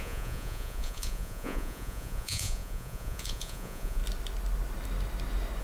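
Small metal clicks and ticks from a half euro cylinder lock and a hand tool as the lock is taken apart, with one sharper click about two and a half seconds in.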